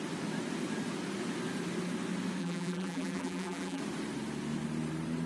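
Steady city traffic noise, with a vehicle engine's hum coming in about a second in.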